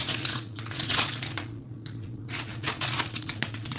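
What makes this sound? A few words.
card packaging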